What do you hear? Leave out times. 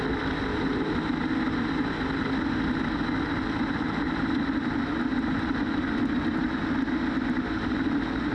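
Off-road trophy truck's engine running at speed, its note wavering up and down without a break, over a continuous rush of noise and a thin steady high whine.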